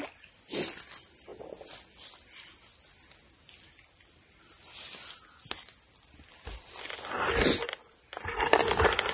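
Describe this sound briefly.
Steady high-pitched chorus of forest insects, with a few short splashes and rustles as a hooked fish is pulled from the water and handled.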